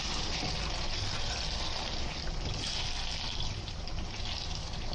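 Chicken in a tomato and yogurt masala sizzling in oil in a frying pan while it is stirred with a silicone spatula: a steady frying hiss, a little quieter near the end.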